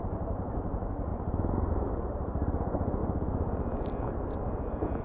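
Motorbike engine running steadily under way, a low pulsing rumble mixed with road and wind noise, with two light clicks a little past the middle.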